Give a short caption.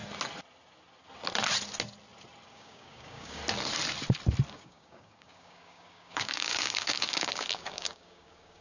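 Car tyre crushing plastic jars of gel beads: a run of separate crunches and cracks as the containers break and burst under the wheel.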